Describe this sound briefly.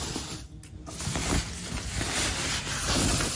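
Thin white protective sheet being torn open and pulled off a cutting machine.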